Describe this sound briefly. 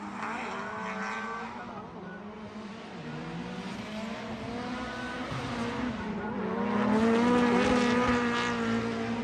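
Drift car engine revving up and down with tyre squeal as it slides.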